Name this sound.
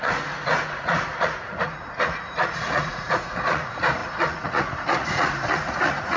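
steam locomotive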